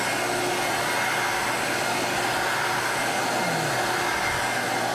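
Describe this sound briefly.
A Hytee portable carpet extractor runs with its vacuum drawing through a regular hand wand as the wand is worked back and forth over wet carpet. It makes a steady rushing drone of motor and suction.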